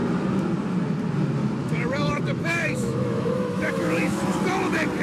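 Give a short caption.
A pack of sprint car V8 engines running together as the cars circle the dirt oval, a steady drone.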